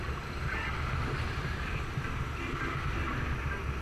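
Wind rumbling on the microphone of a camera mounted on a moving bicycle, with road and traffic noise underneath.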